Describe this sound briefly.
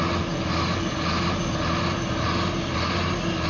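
Heavy dump truck's diesel engine running at steady raised revs.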